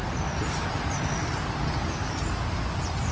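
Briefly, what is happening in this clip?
Outdoor garden ambience.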